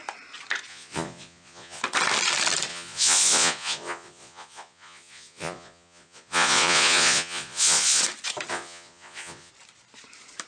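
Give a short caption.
A deck of tarot cards being shuffled by hand.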